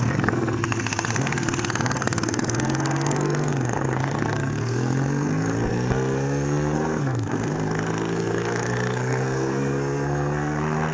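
A 1975 Kawasaki KZ400 parallel-twin motorcycle engine pulling away and accelerating, its pitch climbing steadily. It drops sharply at an upshift about seven seconds in, then climbs again. Wind rushes over the bike-mounted microphone throughout.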